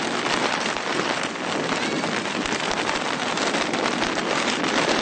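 Mountain bike wheels splashing through a shallow stony ford, a steady hiss of churned water.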